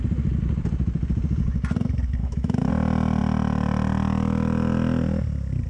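Motorcycle engine running with an even, rapid thumping, then revved to a steady higher note from about two and a half seconds in for roughly two and a half seconds before dropping back to idle.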